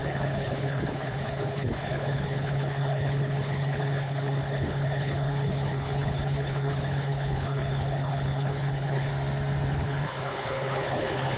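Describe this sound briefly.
A 1993 Mercury 25 hp two-cylinder two-stroke outboard runs at idle.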